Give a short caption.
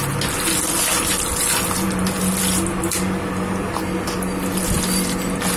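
Hand kneading and squeezing a wet, oily mix of raw minced lamb, onion and tomato in a stainless steel bowl: faint, irregular wet squishing.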